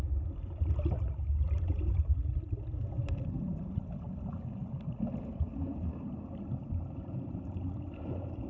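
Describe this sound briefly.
Muffled underwater sound picked up by a submerged camera.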